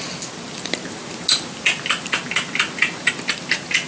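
A run of soft, quick mouth smacks at close range, about four a second, starting about one and a half seconds in, as a face and a small puppy's muzzle press together.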